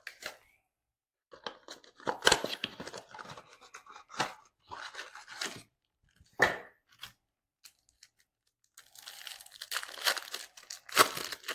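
Plastic wrap and cardboard of a trading-card blaster box being torn and opened in irregular crackling spells, then a foil card pack crinkled and torn open in a denser spell about nine and a half seconds in.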